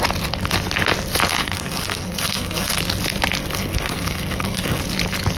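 Clear plastic bag crinkling around a soft squishy toy as fingers squeeze and knead it through the bag, a quick irregular run of crackles that thins out near the end.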